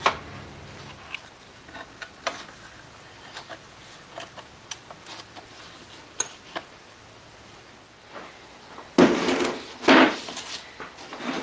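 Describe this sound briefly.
A few light clicks and taps as pieces of old mirror glass are handled in a wooden frame.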